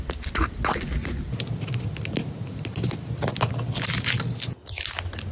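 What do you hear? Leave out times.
Long acrylic fingernails clicking and scratching on a miniature cardboard box and clear plastic packaging as it is opened: scattered sharp clicks and crinkles at irregular intervals.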